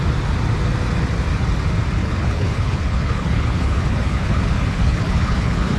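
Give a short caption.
Steady street traffic noise, an even low rumble with no speech over it.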